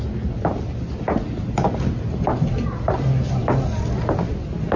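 Footsteps on stone paving at an even walking pace, about three steps every two seconds.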